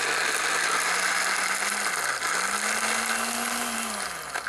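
Countertop blender running, pureeing roasted Japanese cabochan pumpkin pieces into a thick mash that is hard to blend. The motor's pitch sags about halfway through, picks back up, then winds down as the blender stops near the end.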